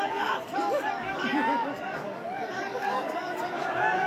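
Crowd of spectators chattering: many overlapping voices at once, with no single speaker standing out.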